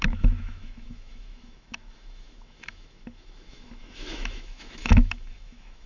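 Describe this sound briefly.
Snowboard riding through deep powder snow.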